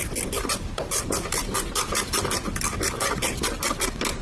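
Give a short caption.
Craftsman ratchet turning the T20 Torx screws that hold a mass airflow sensor.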